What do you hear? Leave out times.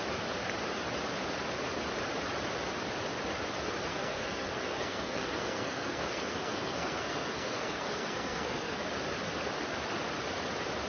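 A creek flowing: an even, unbroken rush of running water that holds steady throughout.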